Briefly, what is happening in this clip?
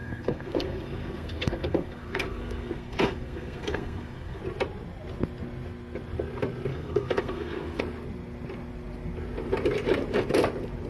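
Faulty Toshiba SD-V296 DVD/VCR combo with a steady low hum, the noise that comes with its distorted picture. Scattered sharp clicks and knocks are heard.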